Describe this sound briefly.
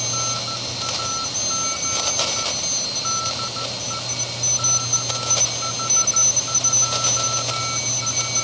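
Morse code (CW) signal received on the 40 metre band through the DMX-40 transceiver's audio.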